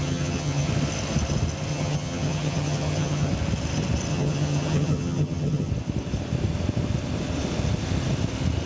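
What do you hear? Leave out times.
Motorcycle riding steadily along a city road: the engine running under heavy wind noise on a handlebar-mounted phone microphone.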